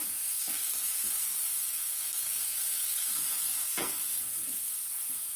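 Minced garlic sizzling steadily in hot oil in a frying pan while a wooden spatula stirs it, with a few light scrapes and taps against the pan and one sharper knock about four seconds in.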